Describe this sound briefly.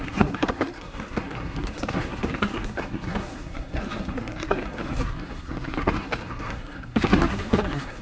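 Mountain bike ridden along a dirt trail: a continuous rush of noise with frequent knocks and rattles as it goes over bumps.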